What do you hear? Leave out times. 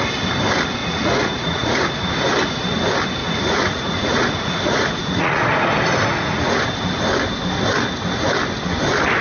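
GUR-iS PSR-900 bag-making machine running, making polyethylene bags on a roll.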